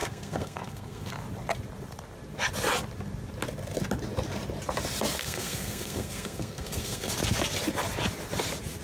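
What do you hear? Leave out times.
Cardboard box scraping and rustling as it is handled and a cat rubs its head against it and climbs inside, with scattered light taps and knocks.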